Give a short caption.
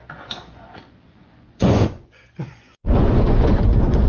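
A few short hissing bursts.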